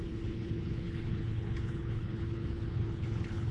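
Bow-mounted electric trolling motor humming at one steady pitch over a low rumble.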